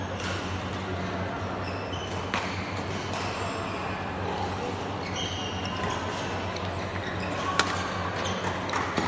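Badminton doubles rally: sharp racket-on-shuttlecock hits a few seconds apart, coming quicker near the end, with short squeaks of court shoes on the mat, over a steady low hum.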